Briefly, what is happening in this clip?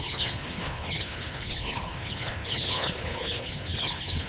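Many small birds chirping and calling over a steady, high-pitched insect drone.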